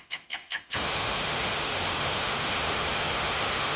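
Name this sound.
rain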